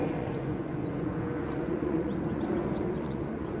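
Steady vehicle rumble with a faint, even hum underneath.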